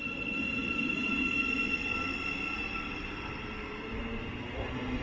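Siemens Class 700 Thameslink electric multiple unit pulling slowly away from the platform, with a steady rumble under a high traction whine. The whine fades after a few seconds, and a lower note rises as the train gathers speed near the end.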